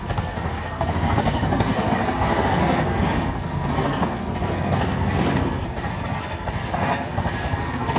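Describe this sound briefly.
WAP-7 electric locomotive and its LHB coaches passing at speed.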